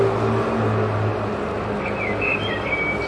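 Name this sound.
vehicle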